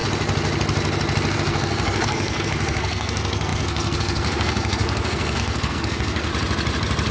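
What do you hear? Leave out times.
Small stationary engine driving a horizontal boring machine, running steadily at a constant speed.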